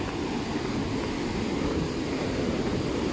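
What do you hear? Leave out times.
Steady rushing roar of the Curug Sewu waterfall's falling water, an even noise that holds at one level.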